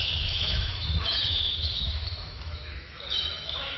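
Basketball game sounds in a gymnasium: a ball bouncing on the hardwood court under a murmur of crowd noise.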